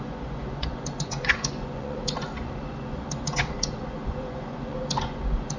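Computer keyboard and mouse clicking in scattered, irregular little clusters of two to four taps, over a faint steady hum.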